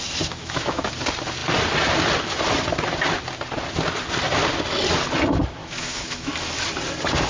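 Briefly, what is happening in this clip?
Evergreen boughs rustling and swishing as they are laid by hand onto snow for a bough bed, with many short crackles and crunches of needles, twigs and snow throughout.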